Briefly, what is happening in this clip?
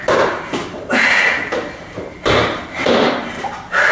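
Sneakers landing on a wooden floor as feet are jumped in and out from a plank.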